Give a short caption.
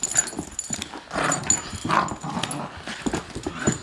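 Beagle puppy vocalizing over and over in short, irregular calls, whines, yips and small growls, as it excitedly greets its owner.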